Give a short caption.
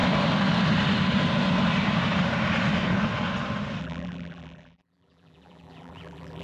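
ÖBB class 2143 diesel-hydraulic locomotive running steadily under power as it hauls a passenger train past, its engine noise fading away as the train draws off.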